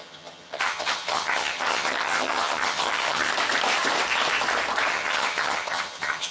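Audience applauding: many hands clapping, starting suddenly about half a second in and dying away near the end.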